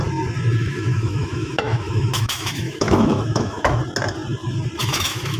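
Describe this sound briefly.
Wooden spatula scraping and knocking against a granite-coated wok as rice vermicelli noodles, vegetables and pork are tossed in stir-frying, with a light sizzle.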